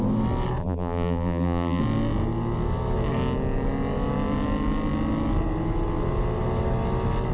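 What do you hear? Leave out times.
High-performance car engine under full-throttle acceleration, its pitch climbing through each gear and dropping back at every upshift, the gears lasting longer as speed builds. Heard from inside the cabin.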